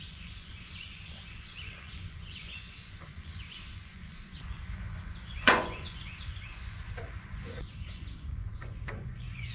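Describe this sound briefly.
Outdoor ambience.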